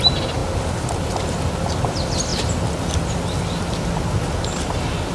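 Great tit pecking at seeds in a sunflower head, a series of light irregular taps, with a few short high bird chirps near the start and again near the end over a steady low background rumble.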